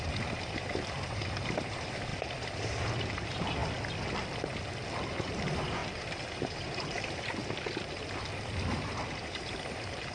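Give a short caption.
Light rain hissing steadily.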